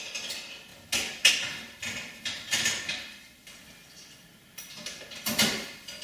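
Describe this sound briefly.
Metal parts clanking, clicking and scraping as a piece is worked into place inside a Power Mac G4's bare metal chassis by hand: a string of separate knocks.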